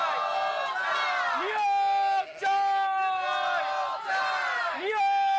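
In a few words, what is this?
crowd chanting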